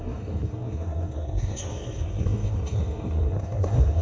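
Ball thuds during a match in play, with short high squeaks and a sharp knock about four seconds in, over a steady low rumble.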